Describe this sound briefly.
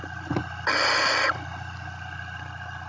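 Barn owl chicks giving their harsh hissing begging calls (the owlet 'snore').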